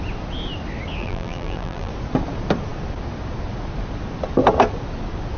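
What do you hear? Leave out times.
A car rolling to a stop as its running sound fades out, with a few bird chirps.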